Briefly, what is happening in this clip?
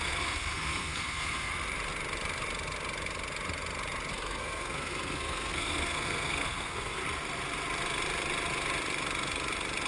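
Racing kart's engine running hard, heard onboard, its pitch dropping and climbing again several times as the kart lifts for corners and accelerates out, over a constant rush of wind and tyre noise. It gets a little louder in the later part.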